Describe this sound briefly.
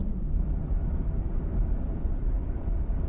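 Hyundai Avante Cup race car's four-cylinder engine heard from inside the cabin, under hard acceleration.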